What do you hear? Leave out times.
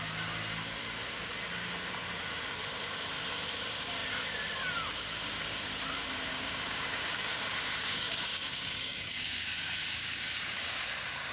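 Cars driving slowly through a flooded street, their tyres pushing through and splashing the standing water over the hum of their engines.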